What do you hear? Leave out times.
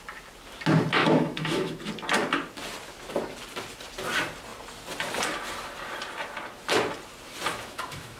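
Equipment being handled at a table: a soft pouch rustling as it is opened, and hand tools such as test meters and insulated gloves set down, giving a string of separate knocks and scrapes.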